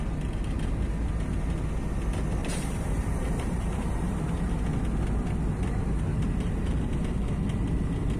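Old bus heard from inside the passenger cabin: steady engine and road noise with the body and fittings rattling, and a brief hiss about two and a half seconds in.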